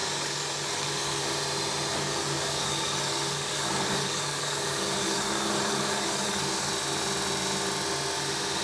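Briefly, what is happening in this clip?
2x42 belt grinder running steadily with steel being ground on the abrasive belt: a continuous loud hiss of abrasive on metal over the steady hum of the motor and belt.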